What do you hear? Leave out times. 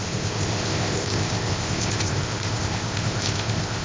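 Grated potato and ham patties sizzling as they fry in oil in a four-cup pan: a steady hiss with frequent small crackling pops.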